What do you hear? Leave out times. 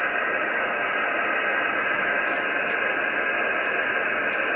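Amateur radio receiver hiss from the RS-44 (DOSAAF-85) satellite downlink: a steady, narrow-band noise with a faint Morse beacon tone keying on and off in it, its pitch drifting.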